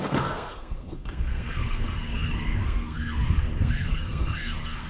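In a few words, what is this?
wind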